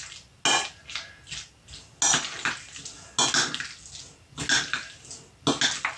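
A spoon stirring diced boiled potato and mayonnaise in a glass bowl: about five short mixing strokes, roughly one a second, with fainter scrapes between.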